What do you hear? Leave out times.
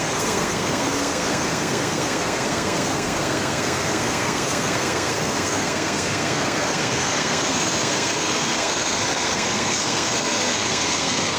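Steady loud rushing noise of a cotton mill's comber room: the combing machinery running and air drawn through the overhead pneumatic waste-collection ducts.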